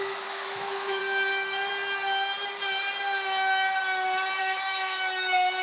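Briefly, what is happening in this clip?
Electric wood router running at high speed as its bit trims the edges of plywood cabinet panels: a steady high whine whose pitch sags and recovers again and again as the cutter bites into the wood.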